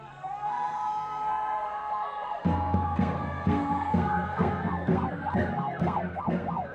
Quai des Pêcheurs, Strasbourg, Frankreich - demo 6.02.2020 réforme des retraites strasbourg
manifestation contre le r´forme des retraits in strasbourg, screaming singing, explosion
(zoom h6)
6 February, ~17:00